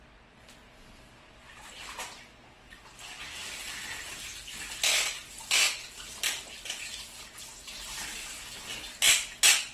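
Water sloshing and splashing as a mop is worked in a plastic bucket of water, with a few sharp splashes four and a half to six and a half seconds in and three quick ones near the end.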